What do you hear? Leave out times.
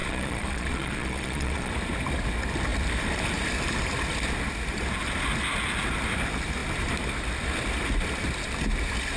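Shallow river water rushing and lapping around a plastic sit-on-top kayak moving through riffles, with wind rumbling on the microphone.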